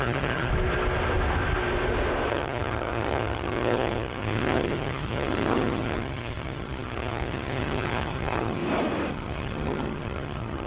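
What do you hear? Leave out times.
Jet airliner taking off.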